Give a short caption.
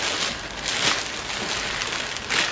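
Rustling and crinkling of aluminium foil as breadcrumb-coated chicken drumsticks are handled and set down on a foil-lined baking tray.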